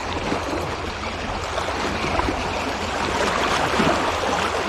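Shallow water lapping and splashing against shoreline rocks, a steady rush that swells slightly over the last seconds.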